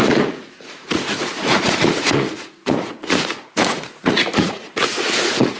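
Bulky fabric storage bags being pushed and packed by hand into an open Pelican Vault V700 hard plastic case: a bump at the start, then an irregular run of rustles, scrapes and knocks as the bags are shoved into place.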